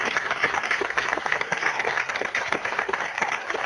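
Crowd applauding, many hands clapping without a break.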